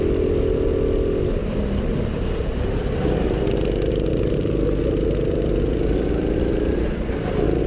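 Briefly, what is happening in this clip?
Go-kart engine running hard at high revs, heard from on board the kart.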